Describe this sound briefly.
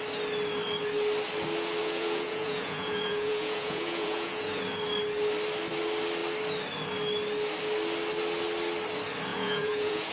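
Table saw running with a steady whine, its blade cutting a shallow rabbet along MDF drawer sides.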